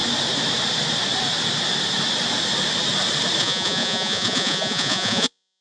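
Steady, high-pitched drone of a forest insect chorus, even in level, cutting out to silence for about half a second near the end.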